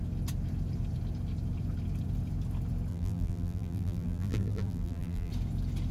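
Steady low hum of a semi truck's engine idling, heard inside the cab. A few sharp clicks come over it as eggs are cracked into an electric skillet: one about half a second in, two close together past the middle, and one near the end.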